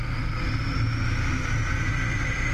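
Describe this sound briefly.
De Havilland Tiger Moth's Gipsy Major four-cylinder engine and propeller running in flight, with wind rushing over the wing.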